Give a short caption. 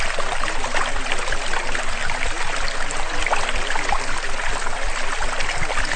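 Steady rushing noise of running water, like a stream, with a constant low hum beneath it.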